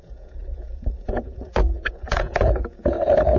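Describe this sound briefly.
Underwater sounds of night spearfishing.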